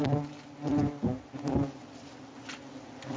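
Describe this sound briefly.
Hornets buzzing loudly around the microphone, their pitch swooping up and down as they fly close past, while their nest is being dug out. Several sharp knocks break through the buzzing.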